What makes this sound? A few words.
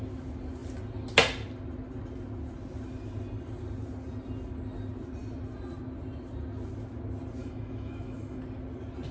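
knock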